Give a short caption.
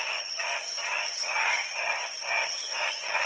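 Andean cock-of-the-rock calls.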